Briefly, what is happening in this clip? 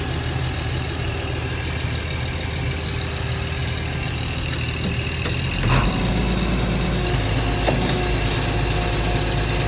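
John Deere 5460 forage harvester's diesel engine running steadily, heard from the operator's cab.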